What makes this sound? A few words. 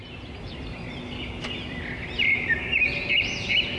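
bird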